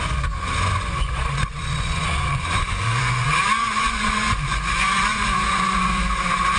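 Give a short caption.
KZ2 kart's 125 cc two-stroke shifter engine at racing speed, heard onboard. Its pitch climbs and drops over and over as the kart accelerates, shifts and slows for corners.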